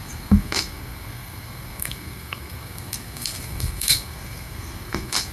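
Short plastic clicks and handling sounds as a clear protective cap is pulled off a DisplayPort cable's connector and the plugs are turned in the hands. There are about eight separate clicks with quiet gaps between them; the loudest comes a little past three and a half seconds in.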